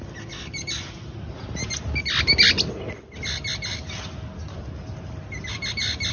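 Young striped squirrels chirping: a few sharp, very high squeaks around the middle, then rapid trains of short chipping calls, about ten a second.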